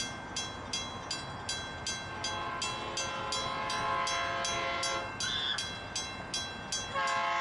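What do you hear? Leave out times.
Grade-crossing warning bell ringing in a steady quick rhythm while an approaching train sounds its horn in two blasts.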